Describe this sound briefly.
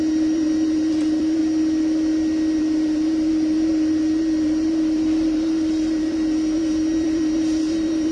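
Bee vacuum running with a steady, unchanging hum, its hose held to the comb to draw up live bees.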